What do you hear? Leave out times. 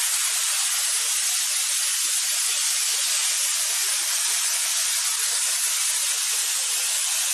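Robotic plasma torch cutting through steel tube: a steady, even hiss of the cutting arc.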